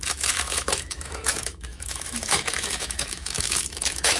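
Packaging crinkling and tearing as an eyeshadow palette is unwrapped: a run of irregular crackles, with two louder ones about halfway through and near the end.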